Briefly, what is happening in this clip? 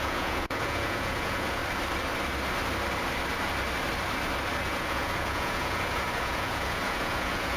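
A B-17 bomber's four Wright R-1820 Cyclone radial engines running at high power during takeoff and the climb-out, heard from inside the fuselage as a loud, steady drone.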